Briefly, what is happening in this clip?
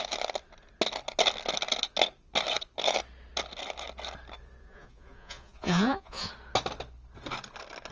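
Loose LEGO plastic pieces clattering and scraping as a hand sifts through them in search of one part.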